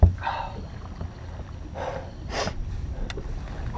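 Steady low wind rumble on the microphone, with a sharp thump about a quarter second in and a few short rushing noises.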